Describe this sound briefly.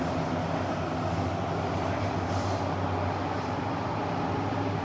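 Kawasaki–CRRC Qingdao Sifang CT251 metro train running between stations, heard from inside the passenger car: a steady rumble of the wheels on the rails under a low, even hum, with a few faint clicks.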